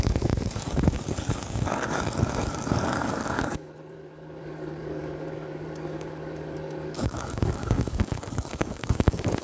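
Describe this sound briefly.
A steady electrical hum.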